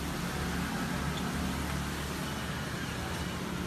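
Steady low rumble of a motor vehicle's engine in street traffic close by.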